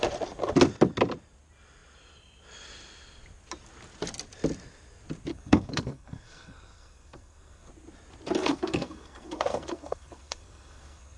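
Irregular knocks, clunks and rattles as fishing gear is handled against a canoe hull, in several short clusters a few seconds apart.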